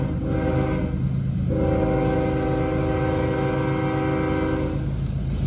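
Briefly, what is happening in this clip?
Union Pacific diesel freight locomotives working hard as they leave a tunnel: a steady low engine rumble.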